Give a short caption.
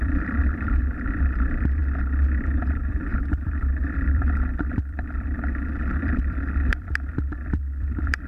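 A vehicle ridden along a rough grassy and dirt trail: a steady low drone with frequent short knocks and rattles from the bumpy ground.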